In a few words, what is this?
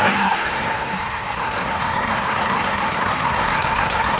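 car engine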